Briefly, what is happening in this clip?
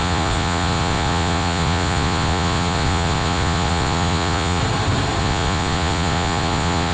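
Steady rushing airflow of a solder fume-extractor fan running throughout.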